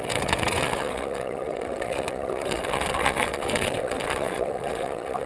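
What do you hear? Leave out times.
River current heard from underwater through a waterproof camera housing: a steady, muffled rushing and gurgling, dull with little treble, with scattered light knocks and clicks.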